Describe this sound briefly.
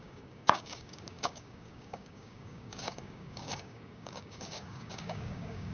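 A large kitchen knife slicing a head of cabbage on a cutting board.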